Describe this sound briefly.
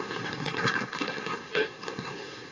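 Rustling and light clicking of rolled-newspaper weaving tubes being handled and tucked into a woven base.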